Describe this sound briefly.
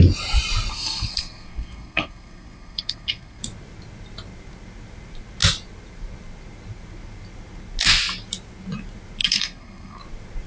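Scattered sharp clicks and taps of a Samsung Galaxy A40 phone and small repair tools being handled on a silicone work mat during disassembly.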